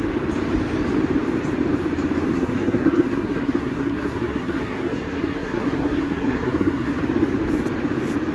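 Steady rushing noise of a stove burner under a karahi of potato and papaya curry cooking down in its masala, with a few faint ticks.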